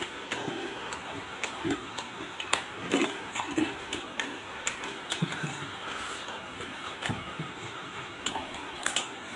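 Close-up eating sounds of a person eating spicy crab by hand: chewing and sucking, with irregular small clicks and smacks from mouth and crab shell.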